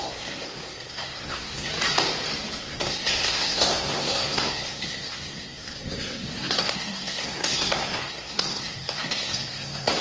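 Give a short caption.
Plate armour clattering and clanking as two armoured fighters spar.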